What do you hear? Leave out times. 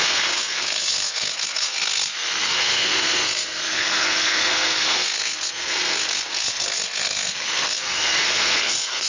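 Electric demolition hammer chiseling up saltillo tile.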